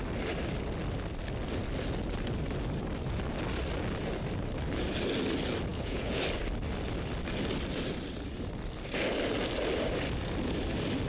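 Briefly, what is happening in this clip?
Loud wind buffeting on an action camera's microphone while snowboarding downhill at speed, a steady roar, with the snowboard's edges hissing and scraping over packed snow in swells as it turns.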